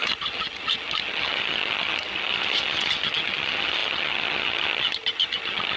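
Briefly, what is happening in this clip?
Steady hiss with scattered light clicks and rustles of nest sticks and grass as an adult bald eagle shifts about on the nest.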